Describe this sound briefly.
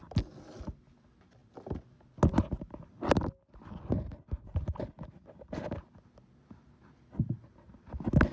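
Irregular knocks, taps and rubbing of a phone being moved about and set down on a workbench.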